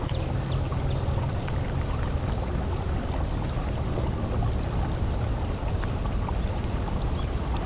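Steady low water noise of river water around a kayak, with a sharp click about a third of a second in and a fainter click near two seconds.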